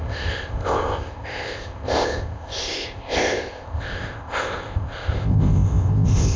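A man breathing heavily and fast after a hill sprint, about one hard breath a second, picked up close on a clip-on microphone. From about five seconds in, a low rumble of wind or rubbing on the microphone joins in.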